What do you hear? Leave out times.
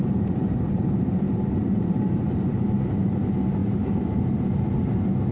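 Jet airliner's engines heard from inside the passenger cabin during the takeoff roll: a loud, steady rumble.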